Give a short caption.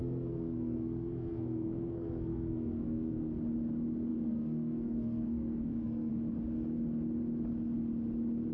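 Sea-Doo personal watercraft engine running at a steady cruising pitch.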